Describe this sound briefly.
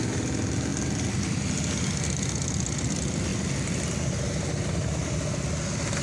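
A procession of touring motorcycles riding past at low speed, their engines running in a steady, loud low drone, one bike after another.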